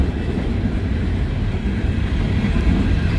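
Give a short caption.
Freight train rolling past, its car wheels clicking over rail joints.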